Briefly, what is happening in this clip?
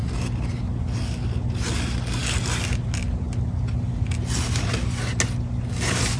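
Brief bursts of rustling and scraping from crumpled packing paper and a cardboard box as a bobcat shifts inside.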